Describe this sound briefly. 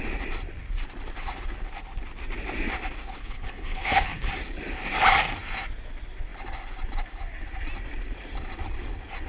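Snowboard sliding and scraping over packed, tracked snow, with wind buffeting the camera microphone.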